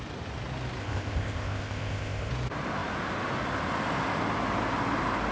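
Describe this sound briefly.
Ferrari 488 twin-turbo V8s on the move.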